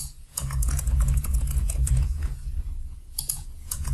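Typing on a computer keyboard: a run of irregular light key clicks over a low steady hum.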